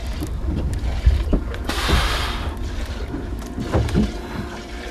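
Boat on open water: a steady low rumble with a faint steady hum, scattered small ticks, and a brief hissing wash about two seconds in.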